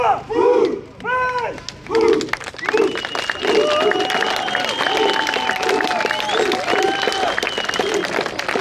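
A squad of soldiers shouts in unison four times in quick succession, about two-thirds of a second apart. From about two and a half seconds in, a crowd claps and cheers, with a few long held notes above it.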